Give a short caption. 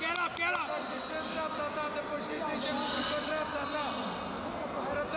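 Raised voices of several people calling out across a sports hall during a grappling bout, overlapping one another.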